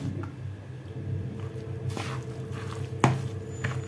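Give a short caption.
A metal spoon stirring a wet batter of grated zucchini, potato, egg and flour in a plastic bowl: soft irregular squelching and scraping.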